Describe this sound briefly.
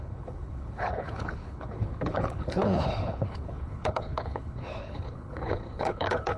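Handling noise as a freshly landed largemouth bass is lifted into a kayak and unhooked and cleared of weed by hand: scattered clicks and knocks over a steady low background noise.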